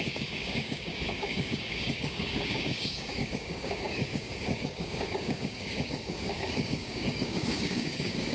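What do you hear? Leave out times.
An Indian passenger train's coaches rolling past, wheels clattering in a quick, continuous rhythm over the rail joints.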